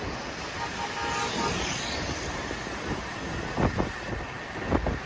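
Steady road traffic and wind rumble on the microphone, with two short dull knocks about three and a half and four and a half seconds in.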